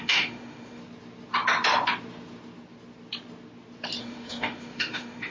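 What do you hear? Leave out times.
Dishes and utensils clattering and clinking on a kitchen counter in several short bursts.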